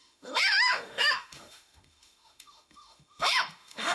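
Beagle puppy barking: a faint whine, then four short high barks in two pairs, the first pair about half a second in and the second near the end.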